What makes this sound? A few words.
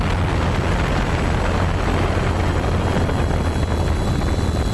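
drone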